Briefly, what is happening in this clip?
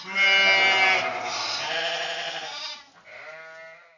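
Bleating, like sheep or goats: about six quavering calls in a row, the last one quieter.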